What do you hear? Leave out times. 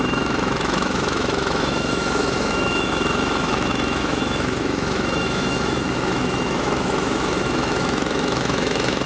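Bell 430 helicopter's twin turboshaft engines and rotor running steadily on the ground, a high turbine whine over the low rotor noise.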